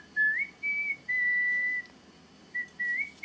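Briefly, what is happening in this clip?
A person whistling a tune in clear single notes: three short phrases.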